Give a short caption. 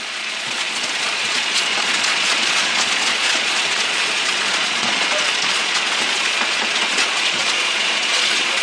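Pomegranate-crushing machine running, with whole pomegranates, arils and bits of peel rattling and clicking against its stainless-steel chute and paddles in a dense, steady clatter.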